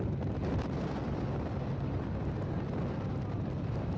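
Strong wind buffeting the microphone on a moving ferry's open deck, over the low steady hum of the ferry's engines.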